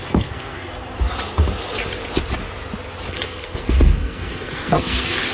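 Handling noise as cushions and the camper's plywood bed base are felt around: a few soft knocks and thumps, the loudest about three and a half seconds in, and fabric rustling near the end, over a faint steady hum.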